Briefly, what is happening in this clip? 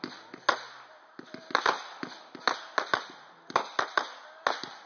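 Fireworks bursting overhead in rapid, irregular succession.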